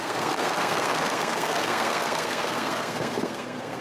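Street traffic: the rushing hiss of a vehicle passing on the road. It swells over the first second or so and slowly fades.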